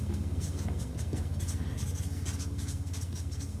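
Felt-tip marker writing capital letters on paper: a run of faint, short scratchy strokes over a low steady hum.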